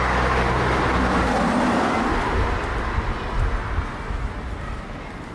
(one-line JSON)
{"title": "alter Meßplatz, Mannheim - Kasimir Malewitsch walk, eight red rectangles", "date": "2017-07-30 20:08:00", "description": "skating, playing, sun, wind, clouds", "latitude": "49.50", "longitude": "8.47", "altitude": "94", "timezone": "Europe/Berlin"}